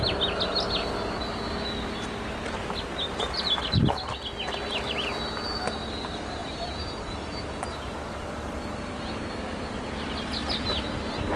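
Small birds chirping in three quick bursts of short notes over a steady low hum, with a single loud knock about three and a half seconds in.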